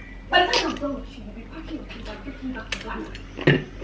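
Eating sounds while chewing goat head, with a short spoken phrase about half a second in. Two sharp clicks of dishes come in the second half.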